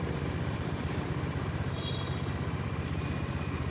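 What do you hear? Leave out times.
A motorbike engine idling steadily close by, a low, even pulsing.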